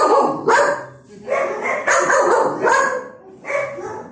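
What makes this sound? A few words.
dog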